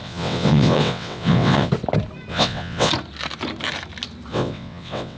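BMX bike being pulled out of an SUV's cargo area: a string of irregular knocks, clanks and rattles as the frame, bars and pedals bump against the trunk, with a few heavier thumps in the first half.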